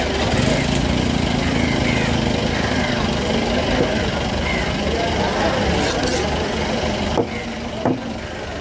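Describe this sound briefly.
Large knife chopping through yellowfin tuna onto a wooden block.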